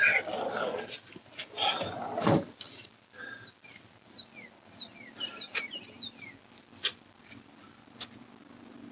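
Scuffling at a house door as a dog is pushed through, then the door shutting with a single loud bang about two and a half seconds in. Short chirps and a few light clicks follow.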